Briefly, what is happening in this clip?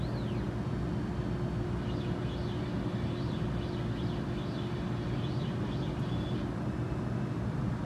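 Epilog Fusion M2 laser cutter running as it cuts circles in corrugated cardboard: a steady machine noise and hum, with the motor whine rising and falling in pitch in a run of arcs as the head traces each circle.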